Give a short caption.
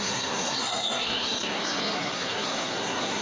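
Birdsong ambience over a steady hiss.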